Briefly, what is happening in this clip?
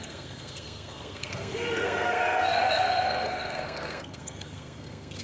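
Handball game sounds on an indoor court: the ball bouncing on the floor with short knocks, shoes squeaking in short gliding chirps, and players' voices calling out.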